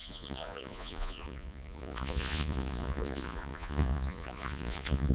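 Double-bladed paddles dipping and splashing as a two-person canoe is paddled. Water drips and there are irregular small knocks, with a louder splash about halfway through and heavier low knocks and rumble near the end.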